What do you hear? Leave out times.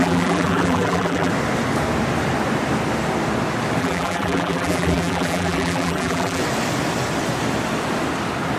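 Cars and trucks driving slowly through deep flood water on a street: engines running and tyres pushing through water over a steady rush of water noise.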